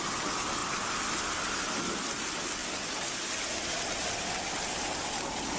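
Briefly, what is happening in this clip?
Howling wind.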